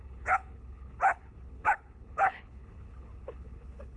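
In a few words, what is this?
dog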